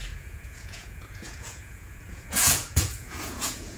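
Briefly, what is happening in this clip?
Polystyrene foam packaging and plastic-wrapped parts being handled: scattered rustles, crinkles and light knocks.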